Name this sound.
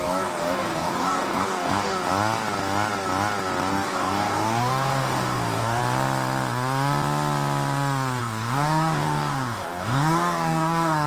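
chainsaw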